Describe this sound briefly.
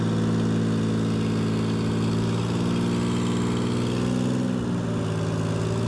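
Clark Michigan wheel loader's diesel engine idling.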